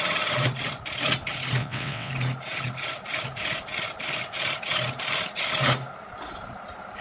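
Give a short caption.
Wood being worked with quick, repeated rasping strokes, with a faint steady tone underneath and a couple of brief lulls.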